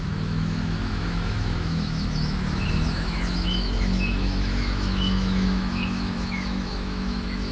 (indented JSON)
{
  "title": "Shuangxi Park, Taipei - Early in the morning",
  "date": "2012-06-23 05:00:00",
  "description": "Shuangxi Park and Chinese Garden, Sony PCM D50 + Soundman OKM II",
  "latitude": "25.10",
  "longitude": "121.53",
  "altitude": "18",
  "timezone": "Asia/Taipei"
}